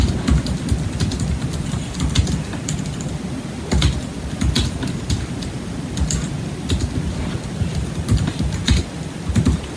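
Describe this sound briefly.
Continuous typing on a 2007 Apple aluminium keyboard with numeric keypad (A1243). Its low-profile scissor-switch keys make quick, short clicks at an uneven rhythm.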